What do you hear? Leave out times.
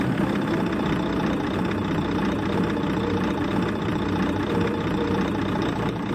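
Heavy truck's diesel engine idling, a steady, even running sound.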